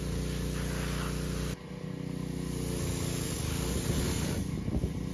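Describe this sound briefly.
Pressure washer running steadily, its motor humming under the hiss of the high-pressure water spray striking the mower's plastic body and tyres.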